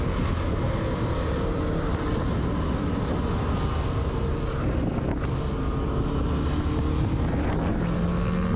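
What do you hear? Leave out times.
Sport motorcycle engine running under way.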